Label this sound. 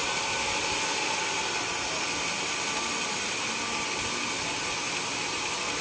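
band sawmill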